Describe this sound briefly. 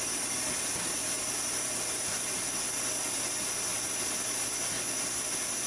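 Steady hiss of a small propane torch burning with a thin blue flame, a chunk of ice and snow held in the flame to melt it.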